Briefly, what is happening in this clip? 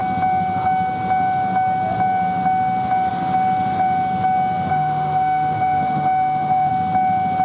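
Railway level-crossing warning alarm sounding one steady, unbroken high tone, over the low rumble of idling and passing motorcycles and cars.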